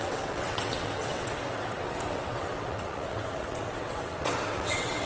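Table tennis ball bouncing with light sharp clicks, over the steady murmur of a hall crowd; a sharper knock comes about four seconds in, followed by a brief ringing tone.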